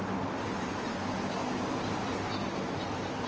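Steady rumble of city street noise, like traffic, with a faint low hum.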